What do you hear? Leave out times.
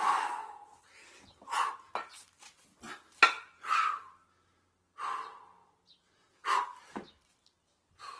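Hard, forceful breathing from a lifter straining through double kettlebell jerks with two 28 kg kettlebells.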